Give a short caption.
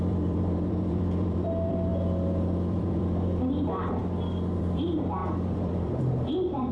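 Diesel engine of a JR Hokkaido H100 electric-drive (diesel-electric) railcar running, heard in the cabin above the powered bogie, a steady low hum of several tones.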